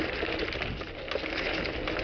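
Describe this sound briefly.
Mountain bike tyres rolling over dry fallen leaves on a dirt trail: a steady crackling rustle with many small clicks and rattles from the bike.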